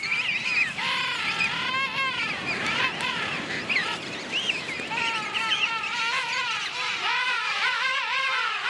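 A king penguin colony calling: many overlapping warbling calls with wavering pitch, fading in at the start and running on without a break.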